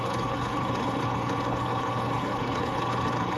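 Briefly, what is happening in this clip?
Drill press motor running steadily with an even hum, spinning a clock wheel while its pivot is polished with a wooden stick pressed against it.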